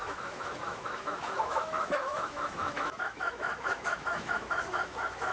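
A flock of desi chickens clucking, many short clucks overlapping in a rapid, steady chatter that grows denser about halfway through.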